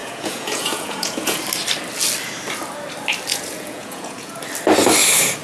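Fingers mixing and squeezing rice with a mashed vegetable paste on a steel plate: soft wet squishing with small clicks, then a short, louder wet mouthful sound about five seconds in as a handful is eaten.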